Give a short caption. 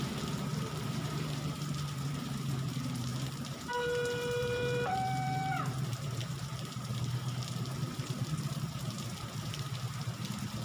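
Heavy rain pouring down on a busy road, with traffic running through it. Vehicle horns honk several times.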